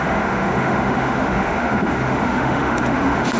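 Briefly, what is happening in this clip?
Distant trains approaching along the tracks, a steady low rumble and hum.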